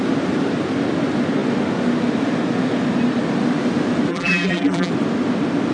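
A kitten gives a short, high mew about two-thirds of the way through, and a fainter one near the end, over a steady low background hum.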